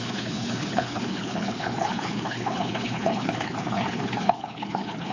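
Hot oil sizzling in a deep fryer, a steady hiss with scattered crackles and pops. About four and a half seconds in there is a sharp click, and the sizzle drops much quieter.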